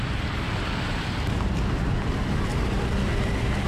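Outdoor street noise: wind buffeting the microphone in a steady low rumble, over the sound of motorbike and scooter traffic on the road alongside.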